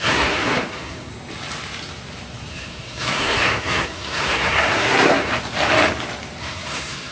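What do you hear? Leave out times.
Rustling and handling noise from a leather handbag being moved about close to the microphone, coming in irregular bursts with a few sharp clicks.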